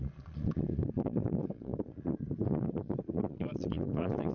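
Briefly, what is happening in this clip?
Wind rumbling on the microphone, with small clicks from handling.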